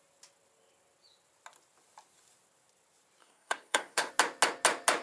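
Hammer tapping the end of a flathead screwdriver to bend back the folded-over tab of the soft steel lock washer behind a motorcycle's front sprocket nut. A pause with a few faint clicks, then about two-thirds of the way in a quick run of about seven sharp taps, four or five a second.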